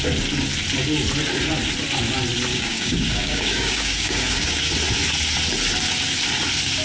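A metal spoon stirring a pot of sweet-and-sour sauce as it simmers on a gas stove, over a steady hiss, with a few brief knocks of the spoon against the pot.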